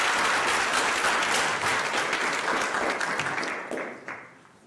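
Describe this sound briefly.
Audience applauding in a lecture room.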